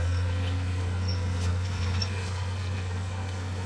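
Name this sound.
construction machinery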